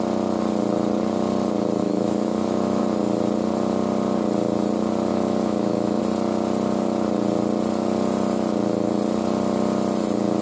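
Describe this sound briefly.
A motor or engine running steadily.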